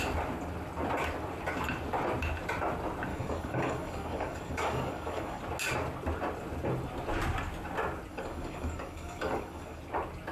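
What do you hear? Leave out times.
LG F4R3VYW3WE direct-drive front-loading washing machine tumbling a wash load.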